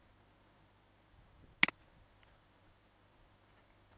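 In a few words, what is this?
computer mouse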